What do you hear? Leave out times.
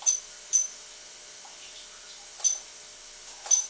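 Key beeps from a Critical CX2-G2 tattoo power supply as its buttons are pressed.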